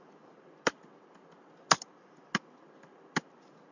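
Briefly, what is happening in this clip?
Computer keyboard keystrokes: about five separate, sharp key clicks at uneven intervals, with fainter taps between them.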